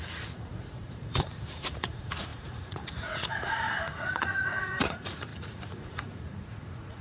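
Several sharp clicks and knocks, the loudest about one and four and a half seconds in, with a rooster crowing in the background between them.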